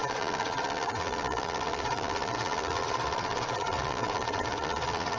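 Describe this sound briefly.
8mm film projector running: a steady mechanical whir with rapid fine ticking from the film advancing through the gate.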